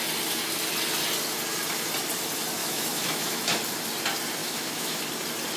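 Salmon fillet sizzling steadily as it sears in very hot oil in a frying pan. A sharp knock comes about three and a half seconds in, with a lighter one half a second later.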